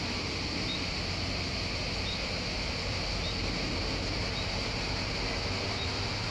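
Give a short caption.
Steady high buzzing of summer insects.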